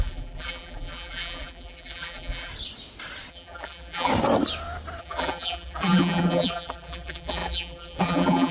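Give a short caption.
Intermittent short animal calls, fowl-like clucks, among scattered knocks and handling noises.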